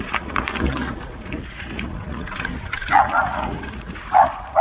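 A dog barking, once about three seconds in and twice near the end, short and loud. Under it, the bike's tyres roll over a gravel driveway with small crackles.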